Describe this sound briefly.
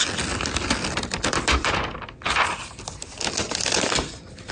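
Thin plastic wrapping crinkling and crackling in irregular bursts as it is handled and peeled off a new laptop.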